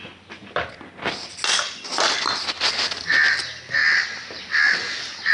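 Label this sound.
crow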